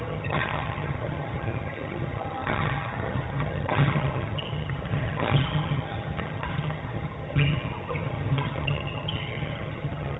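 Badminton rackets striking a shuttlecock in a rally opened by a serve: five sharp hits spaced about one and a half to two seconds apart, with a few short squeaks of court shoes in between.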